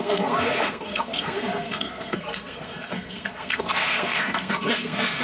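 Chopsticks clicking and scraping against a ceramic bowl as rice is shovelled from the rim into the mouth, with two stretches of slurping and chewing.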